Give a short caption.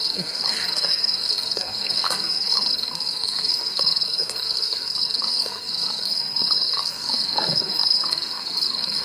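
Steady, pulsing high trill of a night insect chorus, with scattered wet crunches and clicks from a lion chewing and tearing at a wildebeest carcass.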